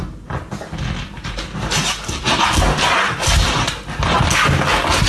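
Siberian husky panting, the breaths getting louder about two seconds in, with a couple of dull thumps.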